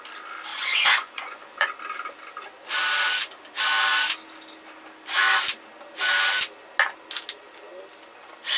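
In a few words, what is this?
cordless drill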